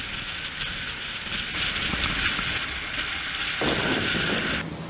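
Motorboat running at speed over open water: a steady engine drone under wind buffeting the microphone and the rush of water. About four seconds in, the wind and water noise grows louder.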